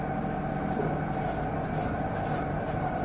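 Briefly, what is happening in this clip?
Truck-mounted DTH cum rotary water well drilling rig running steadily with a constant mechanical drone.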